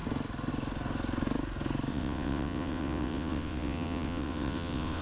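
Single-cylinder four-stroke dirt bike engine running steadily while riding along, its firing pulses coming fast and even.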